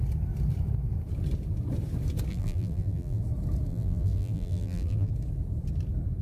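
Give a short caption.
Steady low rumble of a moving car heard from inside its cabin, with a few faint clicks.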